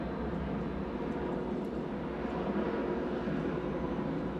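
Jet engines of a climbing rear-engined twin-jet airliner, a steady, even roar at takeoff-climb power.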